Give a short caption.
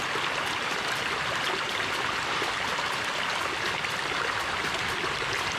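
Shallow stream running over stones right at the microphone: a steady, even rush of moving water.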